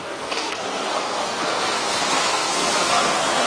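Ocean surf breaking on a beach: a steady rushing wash that swells louder in the second half.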